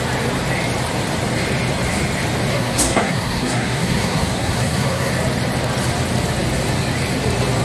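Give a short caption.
Steady background hum and hiss of a supermarket seafood department.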